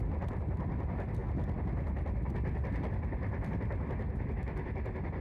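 Running noise of a moving passenger train heard from an open window or door of its coach: a loud, steady rumble of wheels on rails with wind rush. The noise eases slightly near the end.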